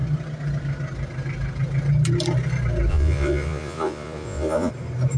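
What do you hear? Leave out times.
A steady low hum.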